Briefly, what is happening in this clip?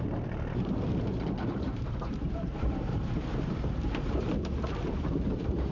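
A bucketful of split firewood sliding and clattering out of a wheel loader's bucket into a steel dump truck box: a continuous rumbling rattle of many chunks of wood knocking together and against the steel, with the loader's diesel engine running underneath.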